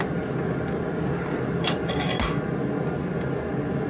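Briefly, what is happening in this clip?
Steady rushing noise throughout.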